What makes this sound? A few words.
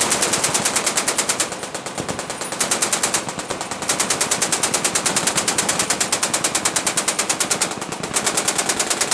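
machine gun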